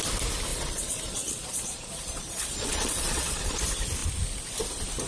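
A flock of feral pigeons feeding, cooing with wing flaps and a few sharp taps. The activity is busiest just after the start and again around three seconds in.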